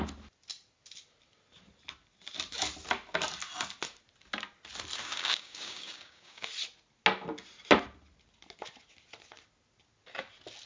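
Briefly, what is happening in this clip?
A sheet of Mob Grip skateboard grip tape being unrolled and handled, its paper backing crinkling and tearing as it is peeled away. There are a few sharp knocks.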